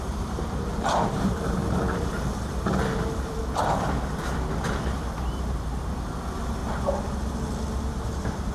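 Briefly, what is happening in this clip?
Heavy diesel earthmoving machines at work, including excavators and dump trucks.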